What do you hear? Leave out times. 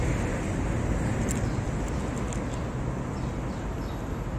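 Steady street traffic noise.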